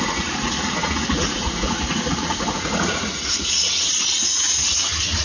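Shotcrete (sprayed concrete) shooting from a hose nozzle onto a rebar rock shape: a steady rushing hiss of air and wet concrete, louder for a second or so about three and a half seconds in.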